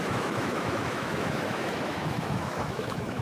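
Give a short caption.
Small waves of a calm sea washing in the shallows at the shore, with wind on the microphone.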